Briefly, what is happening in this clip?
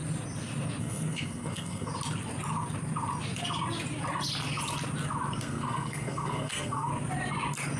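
Mouth noises of someone eating grilled chicken by hand: chewing and a few sharp lip smacks, over a steady low hum.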